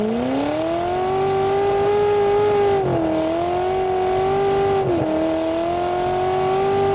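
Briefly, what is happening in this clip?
A demolition derby car's engine, running through open exhaust stacks that come straight up through the hood, revving up and down again and again.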